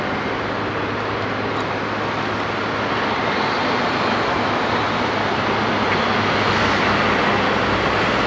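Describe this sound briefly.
Terex hydraulic excavator running steadily under load, its diesel engine and hydraulics humming and growing louder.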